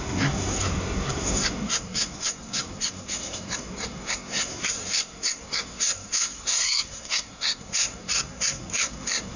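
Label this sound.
forest ambience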